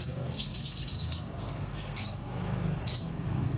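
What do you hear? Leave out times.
Purple sunbird calling.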